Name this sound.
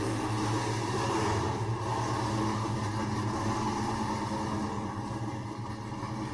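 car engine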